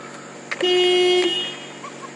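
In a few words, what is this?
car horn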